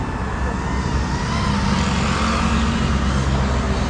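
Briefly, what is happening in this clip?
GEPRC CineLog35 cinewhoop drone's brushless motors and ducted propellers whining in flight, the pitch gliding up and down with throttle.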